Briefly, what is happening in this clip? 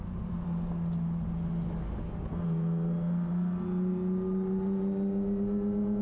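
Spec3 BMW E36 race car's inline-six engine heard from inside the cabin, running hard under load on track. Its note climbs slowly in pitch over long stretches and drops briefly a few times.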